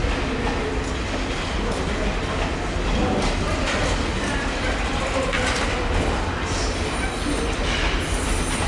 Sanmin, Kaohsiung - The entrance to the underground passage